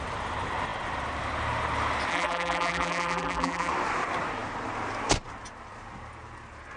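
A car driving: its engine and road noise swell and then die down, with one sharp click a little past the middle.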